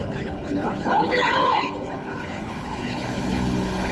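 Street ambience of people chattering and traffic, with a loud voice calling out, rising and falling in pitch, about a second in.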